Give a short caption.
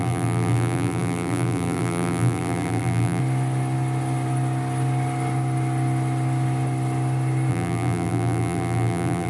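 Outboard motor driving a small river boat, running steadily at an unchanging pitch.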